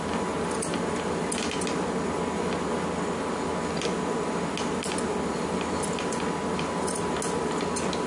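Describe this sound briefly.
Scissors snipping through a toy's plush fur.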